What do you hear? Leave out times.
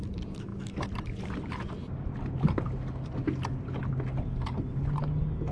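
Bass boat on the water.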